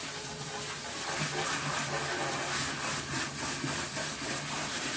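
Water spraying steadily from a kitchen sink sprayer hose, rinsing shampoo out of a wig's hair.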